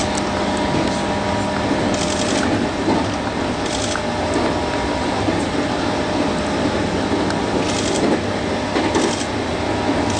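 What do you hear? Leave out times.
Running noise of a JR West 221 series electric train at speed, heard from on board.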